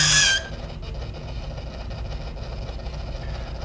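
Rinntech resistance microdrill's motor whining as it drills into timber, dropping slightly in pitch and cutting off about half a second in; faint room tone follows.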